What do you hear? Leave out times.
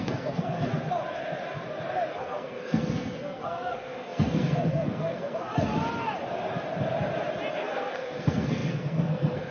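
Football stadium ambience: a crowd of supporters singing and chanting steadily, with scattered shouts and occasional sharp thuds of the ball being kicked.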